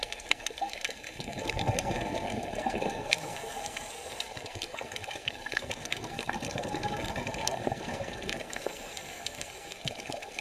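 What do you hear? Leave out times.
Water rushing and swirling, heard underwater.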